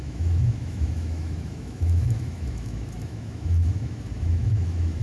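Wind buffeting the microphone: low, irregular rumbles that swell and fade about once a second.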